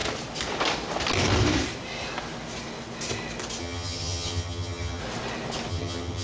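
A judoka thrown onto the judo mat lands with a loud thud about a second in, lasting about half a second. After it come lighter scattered rustles and footfalls of bare feet and gi cloth on the mat.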